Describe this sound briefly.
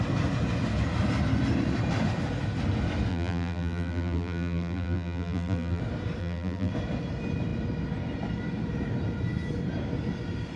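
Double-stack container well cars of a freight train rolling steadily past: wheels rumbling and clacking over the rails, with a steady high whine above the rumble.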